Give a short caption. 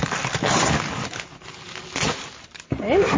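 Clear packing tape being torn off a cardboard box and the flaps pulled open, with crinkling and rustling of plastic and tinsel garland. Irregular scrapes and crackles.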